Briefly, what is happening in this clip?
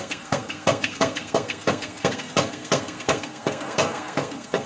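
Hydraulic jack being pumped by hand.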